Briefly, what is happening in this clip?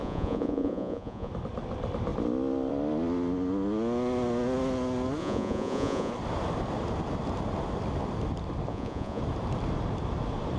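Enduro dirt bike engine revving hard on a trail ride, its pitch climbing and dropping again and again as the rider works the throttle and gears. A rushing noise of wind, tyres on dirt and chassis rattle runs under it, heard from a camera mounted on the bike.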